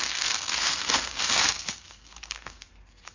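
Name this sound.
packaging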